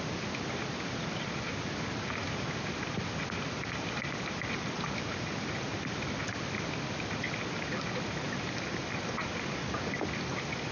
SBG, Mas Reig - Balsa
Exploración de la actividad en el fondo de la balsa de Mas Reig. Misteriosos sonidos producidos por anfibios, insectos y otros organismos.